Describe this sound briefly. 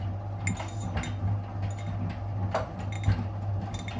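Miele WS 5405 front-loading washing machine tumbling its wash load, with a jacket and trainers knocking and clattering against the drum.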